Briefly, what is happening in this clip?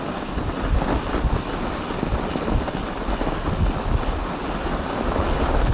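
Continuous rumble of a mountain bike rolling over a snow- and ice-covered trail, with wind buffeting the microphone.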